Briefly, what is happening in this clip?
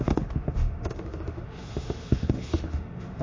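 Typing on a MacBook Pro's shallow-travel laptop keyboard: an irregular run of key clicks, picked up loud. The loudness seems to come from the laptop's own built-in microphone doing the recording.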